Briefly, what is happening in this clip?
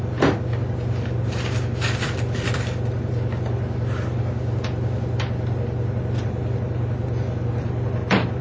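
A few scattered clicks and knocks of a cordless drill being handled as its drill bit is taken out of the chuck, over a steady low hum.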